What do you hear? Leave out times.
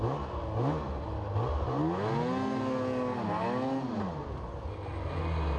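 Lynx Boondocker 3700RE snowmobile's Rotax 800R E-TEC two-stroke twin engine revving up and down again and again as it is ridden through deep snow.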